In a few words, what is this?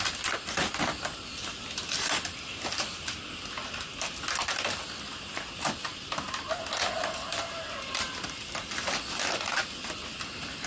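clicks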